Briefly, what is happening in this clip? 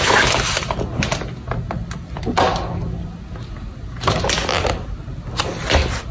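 Pages of a large hardcover art book being turned by hand: repeated paper rustling and swishing, one page or bunch of pages at a time.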